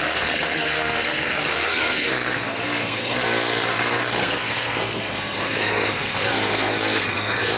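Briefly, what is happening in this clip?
Motorcycle engine running hard.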